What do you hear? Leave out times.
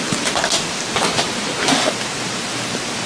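Scattered light clicks and taps at irregular intervals, with no motor running.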